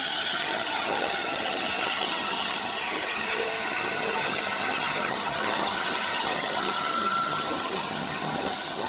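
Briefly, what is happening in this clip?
Steam locomotive 71000 Duke of Gloucester, a BR Standard Class 8 Pacific, hissing steam loudly and steadily at close range as it moves slowly alongside.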